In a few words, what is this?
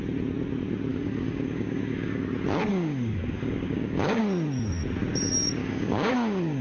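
motorcycle engine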